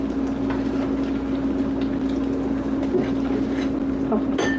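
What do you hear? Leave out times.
Metal spatula and fork clinking and scraping against a small stainless saucepan as battered Oreos are turned in hot frying oil. A few sharp clinks come spread through.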